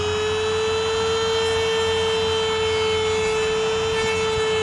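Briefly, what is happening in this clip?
Handheld rotary tool with a sanding drum whining at high speed as it sands filler on a diecast model car body.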